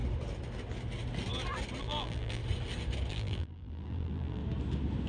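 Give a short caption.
Children calling and shouting during soccer play, short high-pitched calls over a steady low rumble.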